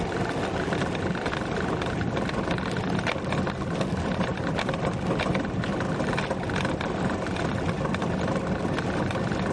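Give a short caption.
Peugeot car driving over a potholed dirt track, heard from inside the cabin: steady engine and road noise with many small knocks and rattles.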